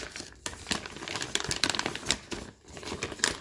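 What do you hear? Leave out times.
Plastic mailing bag crinkling and rustling as hands pull it open and rummage inside, a dense run of sharp crackles.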